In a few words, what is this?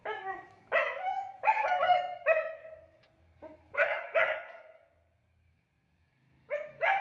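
dog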